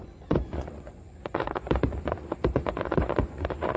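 Fireworks bursting: an irregular, rapid series of sharp bangs from aerial shells and ground-level starmines, with crackling between them that thickens in the second half.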